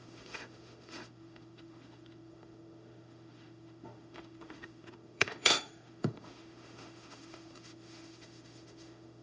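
A fork knocking against a plate, a few sharp clinks about five and a half seconds in, with fainter clicks earlier, over a faint steady hum.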